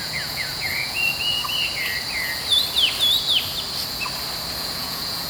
Cicada sounds, Bird calls, Crowing sounds, Frog chirping
Zoom H2n MS+XY
26 August 2015, 08:15